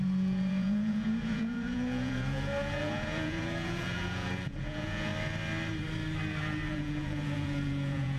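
Sport motorcycle engine pulling hard under acceleration, its revs climbing steadily in second gear. About four and a half seconds in there is a quick upshift to third, after which the revs hold and ease off slightly, with wind rushing past.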